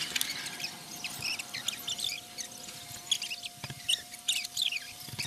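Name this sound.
animal chirps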